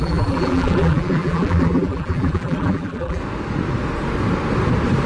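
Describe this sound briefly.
Metro train approaching along an elevated track, its rumble growing steadily louder, over city traffic noise.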